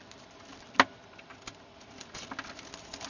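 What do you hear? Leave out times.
A flat bar of O1 tool steel being handled and moved about on a workbench: scattered clinks and knocks.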